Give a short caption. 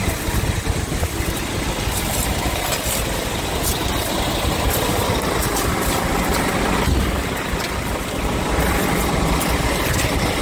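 Scania P380 tipper truck's diesel engine idling with a steady low rumble.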